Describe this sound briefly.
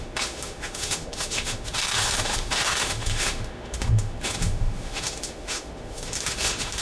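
Foil wrappers of Panini Prizm No Huddle football card packs crinkling and tearing as packs are ripped open by hand, with cards clicking and sliding against one another.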